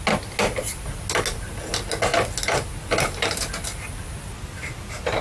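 Screwdriver turning out screws from the sheet-metal cover plate of a Hitachi VT-S1000 VCR. Irregular light metallic clicks and ticks, about a dozen, with a few more as the plate is handled near the end.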